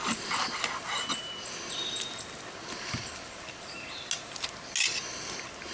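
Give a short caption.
A carving knife and fork slicing smoked pork shoulder on a wooden cutting board.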